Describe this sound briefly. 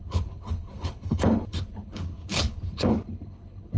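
A Global chef's knife cutting up a kabocha squash on a wooden cutting board.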